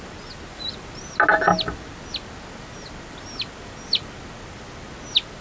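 Newly hatched Crested Cream Legbar chick peeping: short, high calls that slide downward, repeating irregularly about one or two a second. A short, much louder burst of sound about one and a half seconds in is the loudest thing here.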